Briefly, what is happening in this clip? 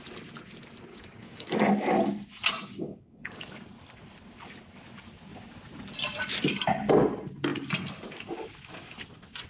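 Wine tasters slurping red wine, drawing air through a mouthful and swishing it around the mouth.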